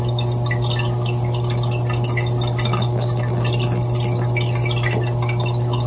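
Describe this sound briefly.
Fish tank equipment running: a steady low hum with a few faint steady tones over it, and faint dripping and trickling of water.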